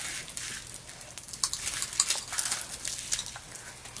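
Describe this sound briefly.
Pop Rocks popping candy crackling as it is eaten: an irregular scatter of small sharp pops and clicks, with some crinkling of the candy packet.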